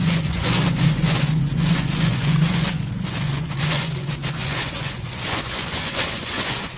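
Thin plastic bags crinkling and rustling in irregular handfuls as bottles wrapped in them are handled and unwrapped. A low steady hum runs underneath and stops about four and a half seconds in.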